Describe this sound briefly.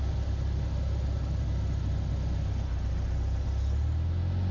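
Van's RV-7's piston engine and propeller heard from inside the cockpit, running steadily at low power.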